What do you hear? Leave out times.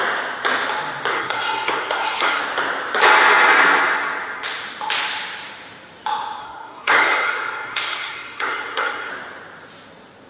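Table tennis ball clicking off paddles and the table in several rallies of quick, sharp ticks, with short pauses between points.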